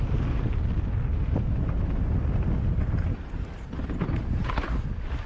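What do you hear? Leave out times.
Wind rushing over the microphone of a mountain bike at speed on a downhill run, with repeated knocks and rattles from the bike over rough ground.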